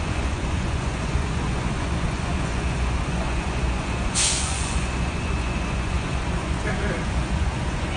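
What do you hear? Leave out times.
Intercity coach bus's diesel engine rumbling as it pulls away across the terminal lot.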